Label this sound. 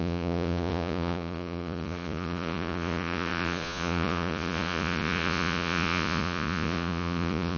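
dirt bike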